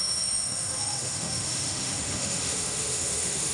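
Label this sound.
freight train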